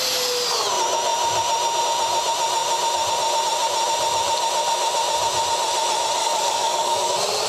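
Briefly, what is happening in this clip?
Makita HP001G 40V brushless hammer drill in drill mode at speed 1, boring with a 2 1/8-inch bit. The motor spins up.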